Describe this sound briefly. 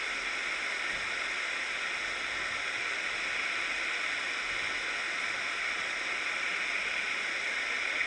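Steady, even hiss heard through a GoPro's waterproof housing while it is towed underwater on a scallop dredge across the seabed.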